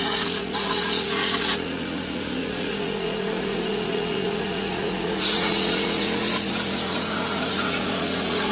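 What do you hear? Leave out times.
A power tool running steadily, with rougher noisy stretches coming and going over its steady tone.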